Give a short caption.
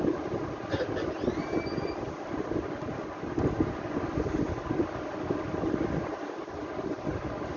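Steady low rumbling background noise with no voice.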